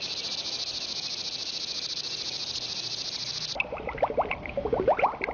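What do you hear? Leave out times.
Chorus of frogs and insects.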